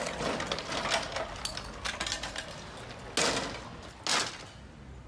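Knocks and clatter of tornado-wrecked wooden roof timbers being handled, with scattered small clicks and two louder knocks about a second apart past the middle.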